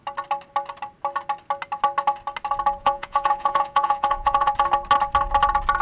path of seasons, vineyard, piramida - wind rattle and wild plums in blossom